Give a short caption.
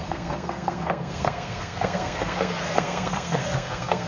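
Mirage volcano show: a steady roar and hiss of gas flame effects over the show's loud amplified soundtrack of low rumbling tones and sharp percussive hits.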